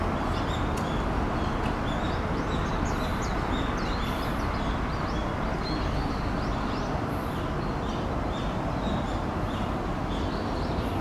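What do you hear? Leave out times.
Steady outdoor background noise with small birds chirping on and off.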